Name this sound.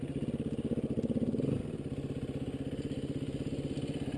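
motorcycle engine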